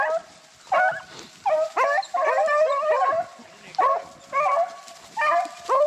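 A pack of rabbit hounds baying on a swamp rabbit's trail: a quick run of short, overlapping bawls from several dogs, each call rising sharply and then holding.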